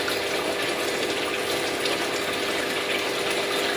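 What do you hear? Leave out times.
Aquarium filter and aeration running: a steady trickle and splash of water with a constant hum.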